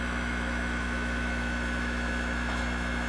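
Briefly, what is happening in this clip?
Steady electrical hum made of several unchanging tones.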